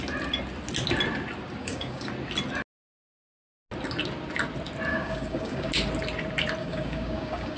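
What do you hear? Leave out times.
Close-up eating sounds: fingers mixing and squishing chicken biryani rice and gravy by hand, and chewing with many small wet clicks.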